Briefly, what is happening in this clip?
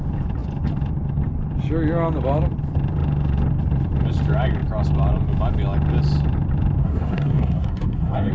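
A small boat's motor running steadily with the boat underway.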